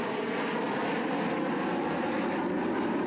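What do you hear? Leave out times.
Formation of military aircraft (an F-22 Raptor, an F-35, an A-10 and a P-51 Mustang) passing overhead.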